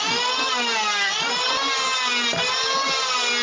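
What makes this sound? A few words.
handsaw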